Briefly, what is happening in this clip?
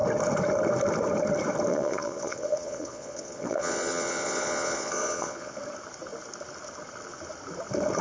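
Scuba diver breathing through a regulator underwater: long bubbling exhalations alternate with shorter hissing inhalations, several times over.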